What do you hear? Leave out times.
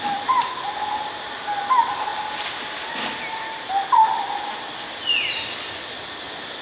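A forest bird calling: runs of short hooting notes, often in pairs, with brief pauses between runs, over a steady high-pitched drone.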